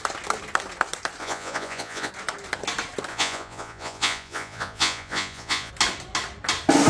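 Scattered handclapping, a few claps a second, over a murmur of voices. About six and a half seconds in, a brass band with drums starts playing loudly.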